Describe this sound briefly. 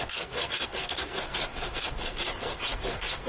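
Oregon 330 mm curved Japanese steel pruning hand saw cutting through a thick tree branch in fast, even back-and-forth strokes.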